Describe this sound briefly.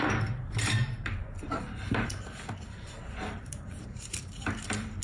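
Tools and small hard parts being handled on a workbench: a few sharp clicks and knocks.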